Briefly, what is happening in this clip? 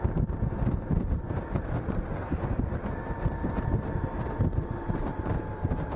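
Yamaha DragStar's V-twin engine running steadily at road speed, its note shifting slightly in pitch, under heavy wind buffeting on the microphone.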